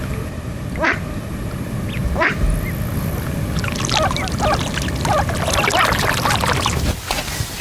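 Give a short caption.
Ducks quacking.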